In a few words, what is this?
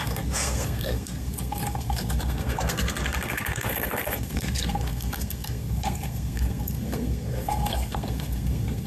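hamster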